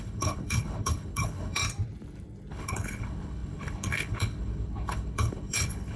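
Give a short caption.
Metal fork stirring instant noodles, raw egg and chopped vegetables in a bowl, clinking and scraping against the bowl in irregular strokes, a few of them sharper and louder.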